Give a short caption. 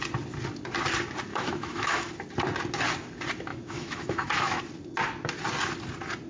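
Hands mixing seasoned raw chicken wings in a metal baking pan: the pieces knock and scrape against the pan in irregular strokes.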